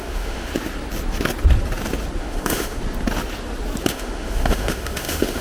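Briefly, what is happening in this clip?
Footsteps crunching on snow at a walking pace.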